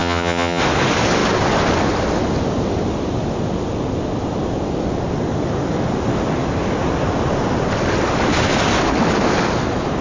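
Ocean surf: waves breaking and washing onto a sandy beach, one surge swelling about half a second in and a louder one near the end.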